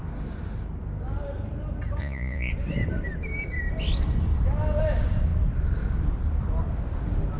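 Small birds chirping a few times, over distant people talking and a steady low rumble.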